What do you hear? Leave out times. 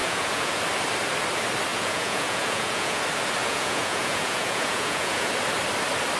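Waterfall and rapids rushing steadily.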